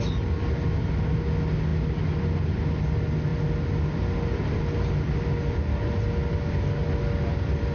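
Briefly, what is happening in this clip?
Boeing 777 cabin noise on the takeoff roll: the engines and runway rumble make a steady low drone with a few faint held tones.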